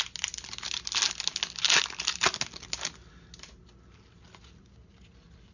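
Hockey card pack being torn open and its foil wrapper crinkled: a dense crackling for about three seconds, then only faint rustling as the cards are handled.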